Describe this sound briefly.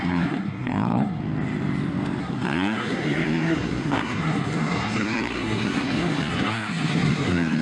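Several motocross bikes racing together, engines revving up and down through the turns, many overlapping pitches rising and falling.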